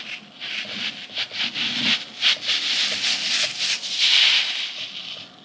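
Stretchy goose-shaped squeeze toy from Daiso being squeezed and pulled out long in the hands, its soft surface squishing and rubbing against the fingers in a run of uneven swishing strokes, loudest about four seconds in.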